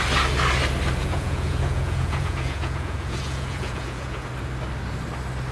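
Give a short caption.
Steam-hauled passenger train running past and away: rapid, even beats from the working steam locomotives with the rumble of the train.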